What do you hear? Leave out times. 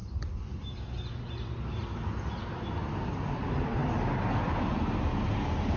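Outdoor background noise.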